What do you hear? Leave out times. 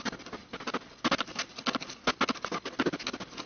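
Chef's knife chopping fresh thyme on a white plastic cutting board: a run of quick, uneven knocks of the blade against the board.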